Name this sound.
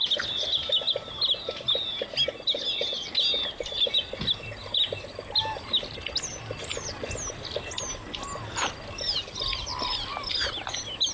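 birds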